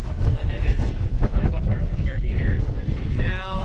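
Wind buffeting the microphone of a paraglider in flight, a loud steady rumble. Snatches of the pilot's voice come through it, with a short held vocal sound near the end.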